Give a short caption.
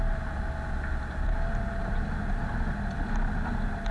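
Off-road vehicle heard from inside the cab, crawling downhill over a rutted dirt track: a low engine rumble with a steady whine over it, and irregular knocks and rattles as the body jolts over the ruts.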